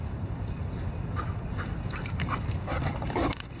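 A dog coming up close to the microphone, with scattered light clicks from about halfway through and a short louder noisy burst near the end.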